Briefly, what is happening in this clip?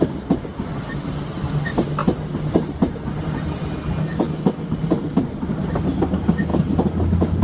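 InterCity 125 (HST) train moving past with a steady rumble and a rhythmic clatter of its Mk3 coach wheels over the rail joints.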